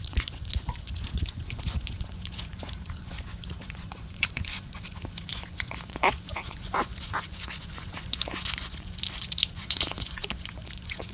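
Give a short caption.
Rottweiler puppies, about three weeks old, nursing on their mother: irregular wet sucking and smacking clicks.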